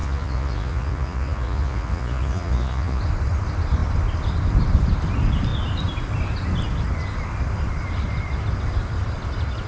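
Woodland ambience: a steady low rumble, with faint bird chirps partway through.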